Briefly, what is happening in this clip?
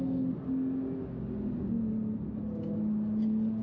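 Porsche 991.2 GTS's twin-turbocharged 3.0-litre flat-six, fitted with bigger turbos, pulling hard under load.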